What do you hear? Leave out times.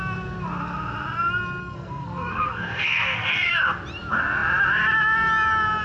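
Young kittens crying in high, drawn-out mews, several voices overlapping almost without pause.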